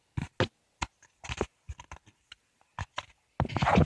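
Cardboard box and a paper pamphlet being handled: scattered small scrapes and taps, with a denser paper rustle near the end.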